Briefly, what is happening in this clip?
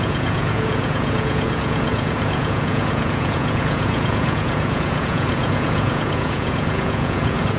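Large diesel truck engine idling steadily, a constant low rumble.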